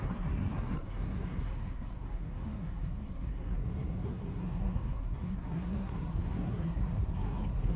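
A car driving, with a steady low rumble of engine and road noise heard from inside the cabin.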